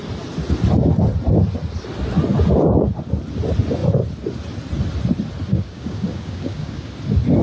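Wind buffeting the microphone in uneven gusts, the strongest about three seconds in, over the wash of small waves on the shore.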